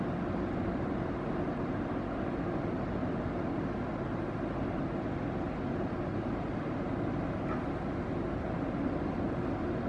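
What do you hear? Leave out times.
Steady running noise of a catamaran crew transfer vessel under way close by.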